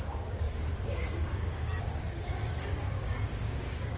hamburg dammtor - bahnhof, eingangshalle / station, entry hall
station hamburg dammtor, entry hall, early evening, busy people